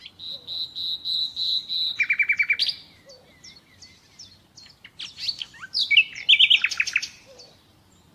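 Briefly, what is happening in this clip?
Common nightingale singing.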